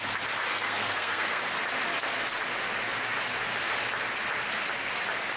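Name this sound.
applause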